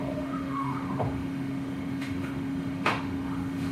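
A faint animal call, gliding up and down in pitch for about a second, over a steady low hum, with a sharp light click about three seconds in.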